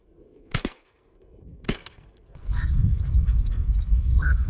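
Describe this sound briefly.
Open marsh: wind rumbling on the microphone, with birds chirping and a couple of short rising honk-like waterfowl calls.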